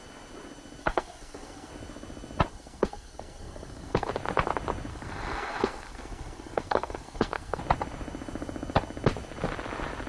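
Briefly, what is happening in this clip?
Aerial firework shells bursting.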